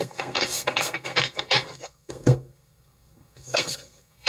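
Tarot cards being handled and tapped against a wooden tabletop: a quick run of clicks and rustles for about two seconds, then three single sharp taps, the last two the loudest.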